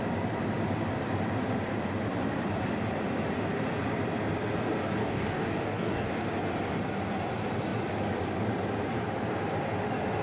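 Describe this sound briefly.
Coupled E6 and E5 Shinkansen trainsets pulling out of the platform.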